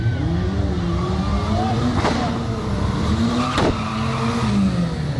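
Car engines idling, one revved so its note rises and falls, with two sharp cracks about a second and a half apart.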